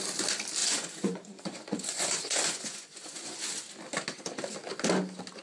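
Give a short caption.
Cardboard packaging being handled: a printed box sleeve is worked off and the inner cardboard box slid out, with irregular scraping and rustling of cardboard and a few sharper knocks.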